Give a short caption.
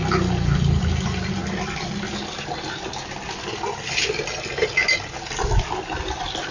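Water running steadily from the outlet spout of a homemade PVC-pipe water filter, with a few short knocks.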